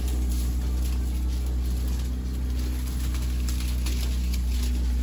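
A tour boat's engine running steadily with a deep, even hum, and short scratchy rustles on top, like reeds brushing along the boat's side.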